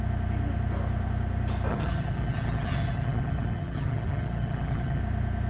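Compact excavator's diesel engine running steadily while it holds a hoist frame on chains, with a few light knocks about one and a half to two and a half seconds in.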